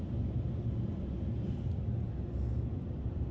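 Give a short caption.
Onboard dryer blowers of a Ryko Softgloss XS 2 in-bay car wash running, heard from inside the car as a steady low rumble.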